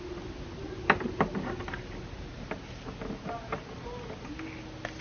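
Light clicks and taps of a power cord and the plastic housing of a slow cooker being handled as the cord is tucked into its cord wrap, with a few sharper clicks about half a second in and again near the end.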